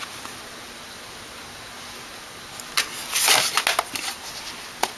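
Stacked plastic MAC eyeshadow palettes being handled by hand: a single click at the start, a few seconds of quiet room tone, then a run of light plastic clicks and clatters as the palettes are shifted about three seconds in.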